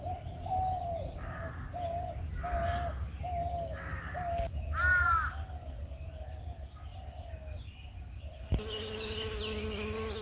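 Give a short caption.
Outdoor rural bird and insect sounds.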